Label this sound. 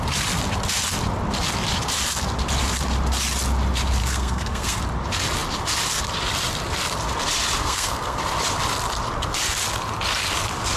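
footsteps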